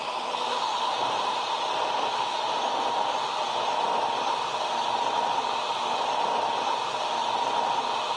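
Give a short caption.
Stick blender switched on and running steadily with its blade held at the bottom of a jar of egg yolk and oil, a steady whir over a churning liquid sound as the mix starts to emulsify into aioli.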